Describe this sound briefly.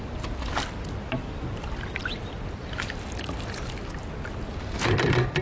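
Wet sorrel leaves being handled in a bowl of water and a metal colander: splashing and dripping in short bursts.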